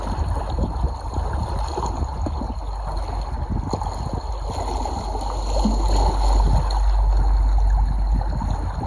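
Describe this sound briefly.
A large flock of scoters (Melanitta sea ducks) calling together on open water, a continuous murmuring chorus that swells and fades in places, over a steady low rumble of wind and waves.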